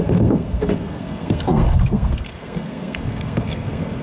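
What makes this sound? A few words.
water splash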